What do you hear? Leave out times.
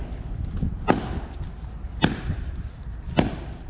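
Axe chopping into a log on the ground.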